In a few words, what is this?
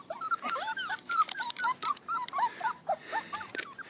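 puppy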